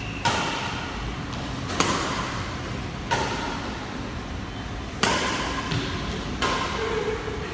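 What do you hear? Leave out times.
Badminton rackets hitting a shuttlecock back and forth in a doubles rally.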